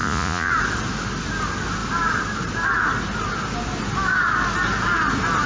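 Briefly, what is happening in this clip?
Animals calling.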